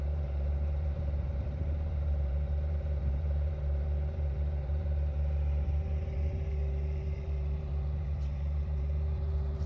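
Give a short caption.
Bobcat S130 skid-steer loader's diesel engine running at a steady speed, with a constant low hum and a steady higher tone, as it powers a hydraulic drive head that screws a steel ground screw into the ground.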